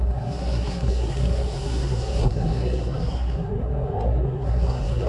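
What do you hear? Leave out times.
A sportfishing boat's engines running steadily with a low, even hum, with water churning along the hull and in the wake.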